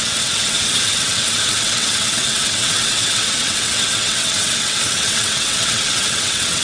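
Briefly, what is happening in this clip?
Steady machine-room noise of running air-conditioning plant equipment: an even hiss with a low hum and a thin high whine underneath.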